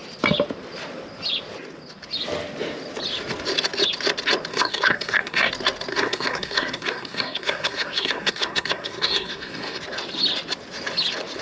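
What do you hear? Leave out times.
Hammer blows on a steel punch, driving a key out of the disc mower's gearbox bevel gear.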